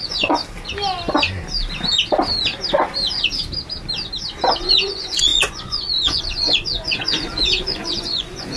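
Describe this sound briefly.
Chickens: a continuous stream of many high, short, falling peeps, typical of a brood of chicks, with a few lower clucks and scattered soft knocks.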